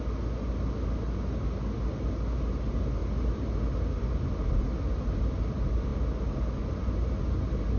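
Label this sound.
car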